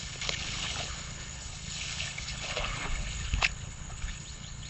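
Water sloshing and wet grass rustling as a person wades through flooded tall grass, with scattered small crackles and one sharper knock about three seconds in.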